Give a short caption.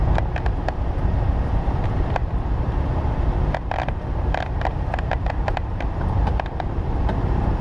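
Light piston aircraft heard from inside the cockpit during its runway roll.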